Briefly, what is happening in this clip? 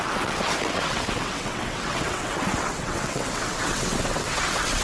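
Skis running downhill over snow, a steady rushing hiss mixed with wind buffeting the camera microphone, with a few short sharper scrapes.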